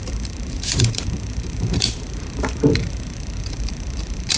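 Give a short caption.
Sharp mechanical clicks from the Plaubel Makina 67's leaf shutter mechanism as it is worked by hand during repair, about a dozen at uneven intervals.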